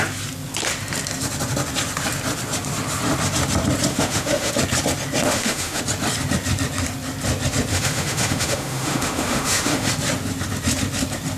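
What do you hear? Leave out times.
Hands rubbing and pressing freshly glued paper down onto an album page: a dry, steady rubbing of paper, with a few sharp taps scattered through it.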